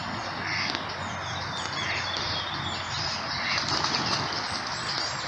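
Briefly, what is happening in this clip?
Small birds chirping and singing over a steady outdoor hiss.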